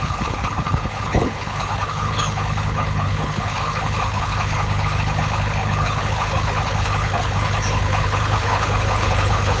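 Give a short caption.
Diesel engine of heavy earthmoving machinery running steadily, with a few short knocks.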